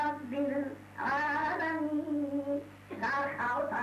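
A preacher's voice chanting in a sung, drawn-out style: long held notes in phrases with short pauses between them, over a steady low electrical hum.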